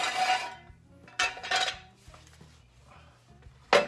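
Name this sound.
metal clanking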